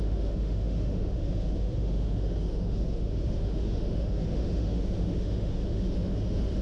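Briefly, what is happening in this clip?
Steady low rumble of a car driving at highway speed, heard inside the cabin: tyres on a wet road and the engine's drone, with a faint wash of rain.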